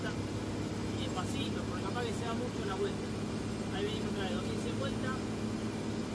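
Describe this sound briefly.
Mercedes-Benz truck's diesel engine running steadily at highway speed with road noise, heard from inside the cab.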